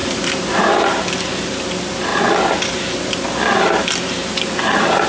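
Pastry wheel cutter rolling through thin dough on a wooden board in short strokes, about four of them evenly spaced, with a few light ticks.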